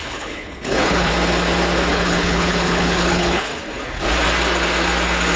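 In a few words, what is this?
power tool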